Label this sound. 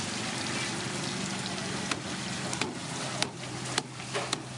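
cleaver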